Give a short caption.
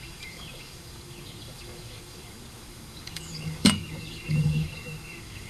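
Birds chirping over and over in short falling notes.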